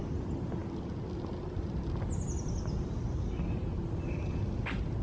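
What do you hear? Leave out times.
Woodland ambience: birds chirping now and then with short falling calls over a steady low rumble.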